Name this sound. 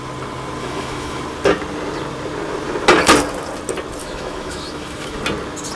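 firewood machine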